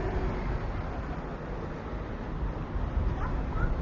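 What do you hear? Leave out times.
City street ambience.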